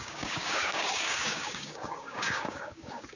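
Fabric diaper backpack being turned and handled: rustling and scraping of the cloth, with crinkling of packing paper and a sharp click about half a second in.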